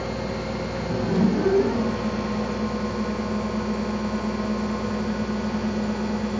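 A CO2 laser cutter running while it cuts acrylic: a steady machine hum. About a second in, a motor tone rises and then holds steady as the cutting head travels.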